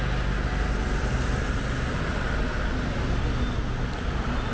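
Road traffic, with a vehicle engine running close by as a steady low hum under general traffic noise.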